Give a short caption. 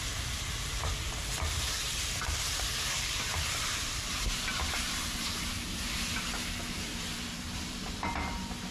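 Spoon scraping and clicking in a pot of hot oil and turmeric.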